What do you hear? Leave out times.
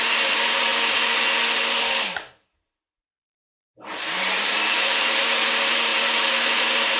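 Countertop blender running in four separate bursts, blending chopped ginger with water. The motor spins up at each start.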